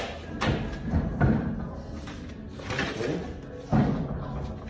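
Heavy thuds and knocks from a John Deere 3010's rear wheel and tire being shoved and worked on its axle, about five separate knocks, the loudest about three and a half seconds in.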